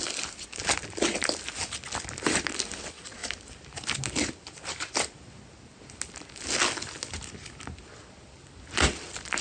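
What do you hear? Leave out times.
Hands squishing and kneading glossy slime: irregular sticky pops and crackles as trapped air is pressed out, with two short pauses.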